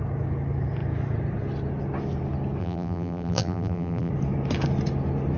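A quiet outdoor lull: a low steady hum with faint background noise, broken by one sharp tick about three seconds in and a few fainter ticks a second later.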